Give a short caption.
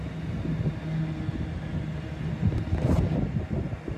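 Two Hitachi Class 385 electric multiple units running through the station past the platform, with a steady low hum from the traction equipment and wheel-on-rail rumble.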